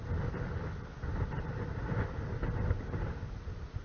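Steady low rumble of wind and sea surf.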